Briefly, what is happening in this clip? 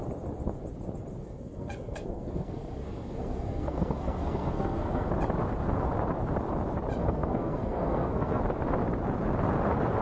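Motorcycle riding noise: wind rushing over the microphone together with the running engine.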